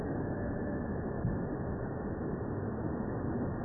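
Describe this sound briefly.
Inflatable liferaft filling from its compressed-gas cylinder, the rush of gas slowed down into a deep, steady rumble with a faint whistle that drifts up in pitch and fades.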